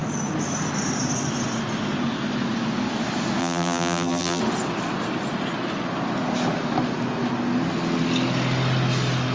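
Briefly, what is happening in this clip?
Road traffic.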